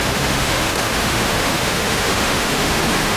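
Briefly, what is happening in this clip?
Steady hiss of an FM tuner on a very weak, distant station that has faded almost entirely into noise, with faint snatches of the station's audio just audible in places.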